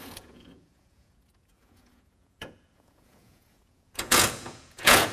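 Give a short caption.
Cordless drill-driver running in short bursts as it backs out the fasteners holding the truck's grille.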